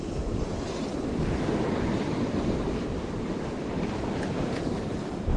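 Gulf surf breaking on the beach, with wind buffeting the microphone; a stronger gust of wind rumble comes in about five seconds in.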